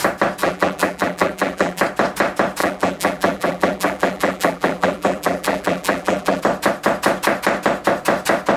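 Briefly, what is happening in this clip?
Rectangular cleaver finely shredding cabbage on a white plastic cutting board.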